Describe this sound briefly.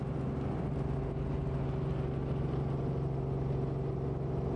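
Robinson helicopter's engine and rotor running with a steady drone, heard from inside the cabin.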